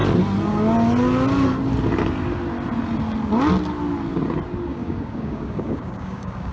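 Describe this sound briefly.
Lamborghini Huracán Performante V10 and Audi RS6 twin-turbo V8 on a Miltec exhaust accelerating hard away, their engine notes sweeping up and dropping back several times with a few sharp cracks among them.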